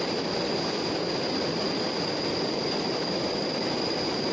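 River water rushing steadily over rocks, a swollen, fast current after heavy rain.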